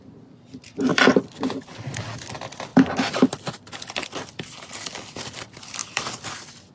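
Clear plastic shrink wrap being torn and peeled off an album, crinkling and crackling, with a sharp tear about a second in and another near the end.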